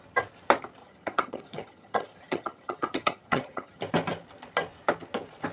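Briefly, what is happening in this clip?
Wooden spatula stirring thick tomato chutney in a stainless steel kadai.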